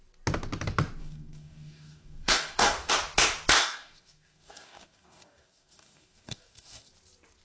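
Knocks and taps on a hard surface. About half a second in comes a cluster of thuds with a brief low hum ringing after them. Then five sharp taps follow in quick succession, about three a second, and a few fainter taps after that.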